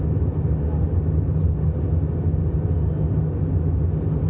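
Jet airliner cabin noise in flight: the wing-mounted turbofan engine and the rushing airflow make a loud, steady, low-heavy drone.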